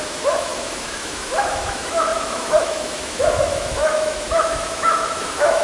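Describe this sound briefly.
Halden hound baying on a fox's track in full cry.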